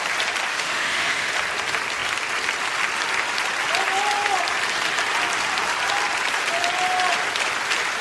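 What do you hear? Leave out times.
Theatre audience applauding steadily, with a few voices calling out over the clapping.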